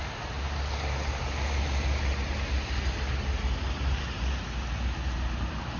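Steady low rumble of wind on the microphone, with the faint running noise of an approaching tram that grows a little louder in the first couple of seconds.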